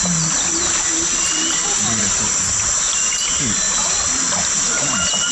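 Steady high-pitched insect chorus from the surrounding forest, with a few short chirps and faint distant voices talking underneath.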